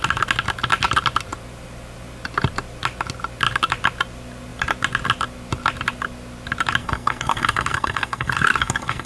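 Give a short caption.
Fast touch-typing on a Skyloong GK61 Pro 60% mechanical keyboard during a typing-speed test.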